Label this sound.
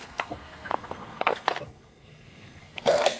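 pasta crushing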